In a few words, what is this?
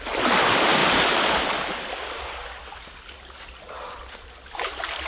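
splash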